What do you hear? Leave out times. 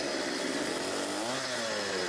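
Petrol two-stroke chainsaw cutting a felled birch, its engine speed rising and falling over and over as the chain bites and frees.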